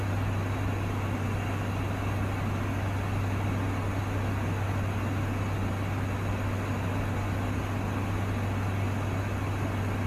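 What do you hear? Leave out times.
ATR 72-600 turboprop heard from inside the cockpit in flight: a steady low propeller hum over a broad rushing engine and air noise.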